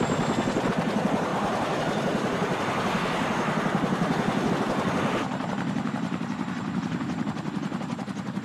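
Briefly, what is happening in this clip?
CH-47 Chinook tandem-rotor helicopter hovering low overhead, its rotors beating in a fast, steady chop.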